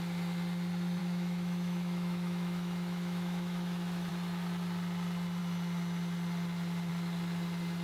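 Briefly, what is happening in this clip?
Random orbital sander with a 120-grit disc running against painted steel, taking the paint back, with a Henry vacuum drawing the dust through its hose.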